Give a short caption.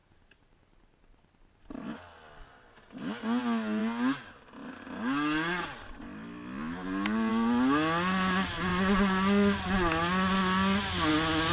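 Two-stroke dirt bike engine ridden on a trail.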